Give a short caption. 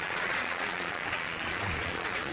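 A room of party guests applauding steadily, with a few voices among the clapping.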